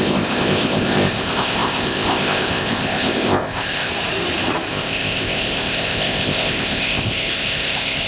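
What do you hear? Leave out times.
Preserved steam train heard from an open carriage window, hauled by a small 0-4-0 saddle tank locomotive: a steady rumble of the coaches' wheels on the rails mixed with a hiss of steam.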